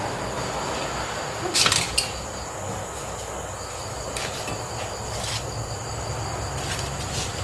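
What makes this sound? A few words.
fried food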